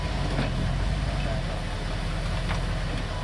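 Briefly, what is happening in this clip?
Early Ford Bronco rock crawler's engine running at low crawling revs as it climbs over boulders.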